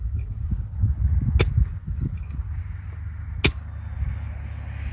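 A pick striking stony soil while digging a pit: two sharp strikes about two seconds apart, over a low steady rumble.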